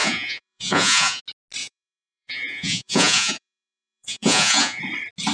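Kitchen knife slicing through smoked sausage onto a wooden cutting board: a series of separate cuts, each a short knock with a scraping hiss, about one a second.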